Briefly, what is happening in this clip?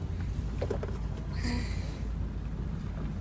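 Car interior noise while driving: a steady low engine and road rumble.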